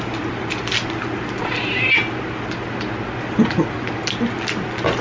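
A domestic cat meows once, a short high call about two seconds in, with scattered small clicks around it.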